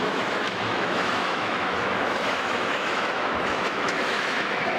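Steady, loud noise of an ice hockey game in an indoor rink: skates scraping on the ice, with a few faint clicks of sticks and puck.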